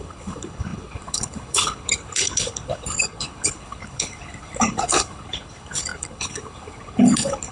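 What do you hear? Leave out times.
Scattered small clicks and ticks of hand work on an alternator's carbon-brush holder and brush lead held in a bench vise.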